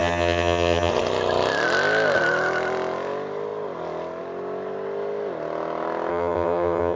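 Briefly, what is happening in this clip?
Straight-piped Mercedes G500 4x4² V8 exhaust, revving up and down repeatedly under load.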